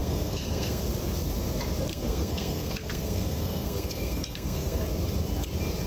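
Metal chopsticks clicking against dishes several times, about once a second, over loud, steady, rumbling background noise.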